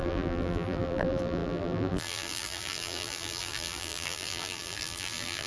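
Automatic car wash spraying the car, heard from inside the cabin as a loud rush of water heavy in the low end. About two seconds in it cuts suddenly to a small courtyard fountain splashing steadily, a quieter, even patter of falling water.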